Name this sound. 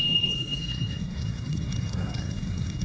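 fire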